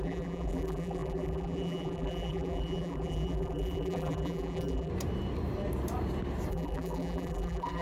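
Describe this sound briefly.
Passenger train running through a station, heard from inside the carriage as a steady low rumble.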